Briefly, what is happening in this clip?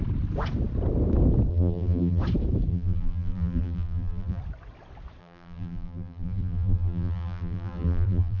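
Wind rumbling on the microphone in strong gusts.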